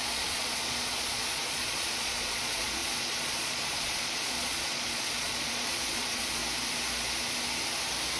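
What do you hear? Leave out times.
Dyson Airwrap hair styler running, blowing air through its brush attachment: a steady hiss of rushing air with a faint hum beneath, unchanging throughout.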